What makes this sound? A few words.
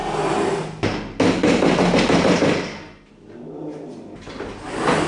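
wire cage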